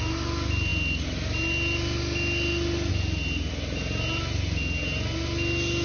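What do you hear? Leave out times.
Heavy truck's diesel engine running steadily under load as it hauls a train car on a multi-axle low-loader trailer.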